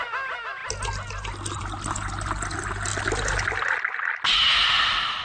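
Stream of liquid trickling and splashing, the sound of a man urinating against a wall. It is loudest from about four and a half seconds in and stops abruptly near the end. A run of quick repeated chirps fades out in the first second.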